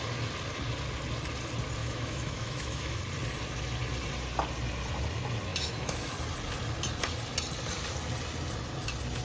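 Rice, split lentils and vegetables frying in a pot, sizzling steadily while a spatula stirs them, with a steady low hum underneath. From about halfway the spatula knocks sharply against the pot a few times.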